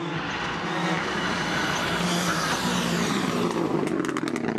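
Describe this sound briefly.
Ford Fiesta rally car's turbocharged four-cylinder engine accelerating hard at full throttle, its pitch climbing through quick upshifts.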